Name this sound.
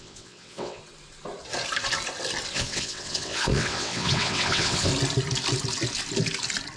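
pouring water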